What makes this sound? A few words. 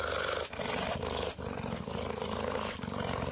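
cheetah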